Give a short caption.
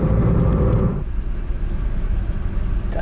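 Road and engine noise inside a moving car's cabin, a steady rumble.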